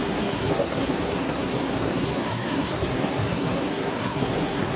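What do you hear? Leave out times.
Muddy stream rushing over a small waterfall close by: a loud, steady rush of water.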